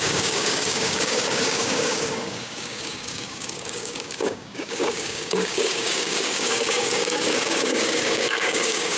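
Dry fallen leaves crackling and crunching under the tyres of a 1/12-scale 3D-printed G-Wagon RC car driving over them, with a steady hum underneath. Two sharp clicks come about four and five seconds in.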